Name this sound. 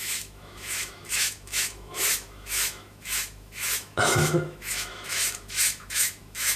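safety razor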